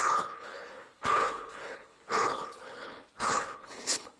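A man breathing out hard under effort, five short, sharp puffs about a second apart, one with each side-to-side turn of a dumbbell Russian twist.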